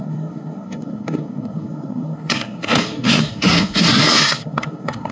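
A 1/4-inch socket driver backing a screw out of a dishwasher's lower kick panel. Light ticks, then a run of loud clatters about two and a half seconds in, and a short whir near the four-second mark.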